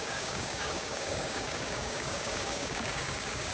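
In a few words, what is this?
wind and water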